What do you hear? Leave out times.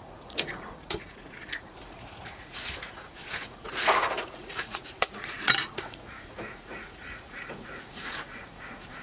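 Metal spoon clicking and scraping against a bowl as eggs are cracked in and stirred into minced pork, with short sharp taps throughout. Ducks quack in the background several times.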